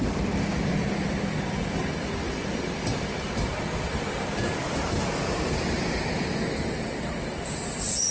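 ÖBB Nightjet passenger coaches rolling slowly into the station: a steady rumble with scattered clacks and knocks of wheels over rail joints. A high squeal starts near the end.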